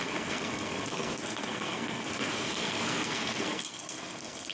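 Hot oil in a wok sizzling and crackling hard around rice being crisp-fried, as a wire mesh strainer of the rice is lifted out and drains back into the pan. The sizzle drops off sharply about four seconds in.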